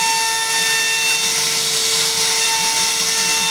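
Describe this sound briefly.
CNC router spindle carving a wooden door panel: a steady whine from the spindle over the hiss of the bit cutting wood, with higher tones fading in and out as the cut changes.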